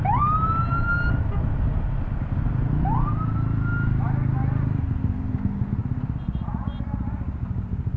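Wind buffeting the camera microphone and scooter engine noise while riding at speed, a steady low rumble. Two short rising whoops, like the rider's shouts, come about half a second and three seconds in.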